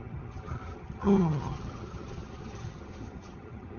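Crinkly black tissue-paper wrapping in a shoebox rustling as it is handled and folded back, with one short falling vocal exclamation about a second in.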